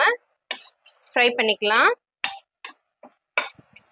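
Two brief bits of speech, with a steel spoon clicking a few times against a metal kadai as it stirs.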